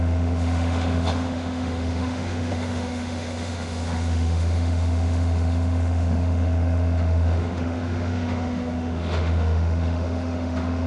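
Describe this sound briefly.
Hitachi EX200 hydraulic excavator's diesel engine running steadily under working load.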